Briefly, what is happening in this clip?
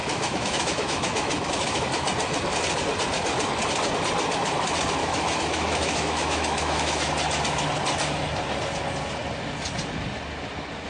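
Express passenger train of ICF coaches behind a WCAM2 electric locomotive rolling past close by at speed. The wheels clatter over the rail joints in a fast, continuous clickety-clack over a heavy rumble.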